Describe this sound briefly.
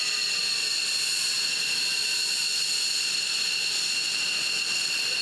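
F-15 jet engines running with a loud, steady high-pitched whine.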